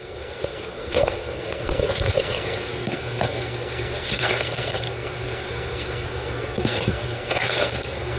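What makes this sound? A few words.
spoon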